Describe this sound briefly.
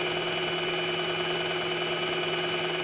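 A few knocks and clatters.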